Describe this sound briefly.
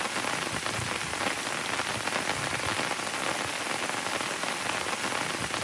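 Heavy rain falling steadily on a tent, a dense, loud, unbroken patter of drops.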